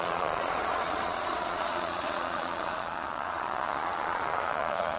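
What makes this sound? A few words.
jet aircraft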